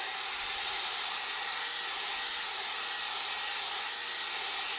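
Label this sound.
leaf blower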